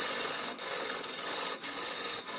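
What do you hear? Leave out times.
Long-handled turning tool cutting into a large log spinning on a wood lathe: a steady, rough scraping that pulses in an even rhythm.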